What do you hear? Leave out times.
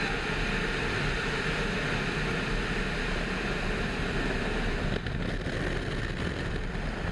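Automatic tunnel car wash running, heard from a camera on the car's hood: a loud, steady rush of water spray and wash machinery.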